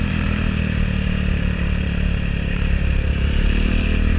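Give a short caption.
Single-cylinder four-stroke enduro motorcycle engine running under a rider.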